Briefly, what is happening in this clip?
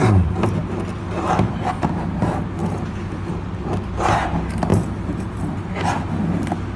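Scattered knocks, rustles and clicks of a handheld camera being moved and handled, over a steady low hum.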